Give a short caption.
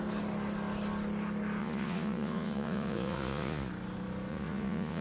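A crane's engine running at a low, steady idle.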